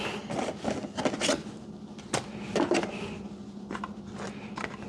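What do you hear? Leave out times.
Packaging being handled: a styrofoam tray and plastic-wrapped radio lifted out of a cardboard box.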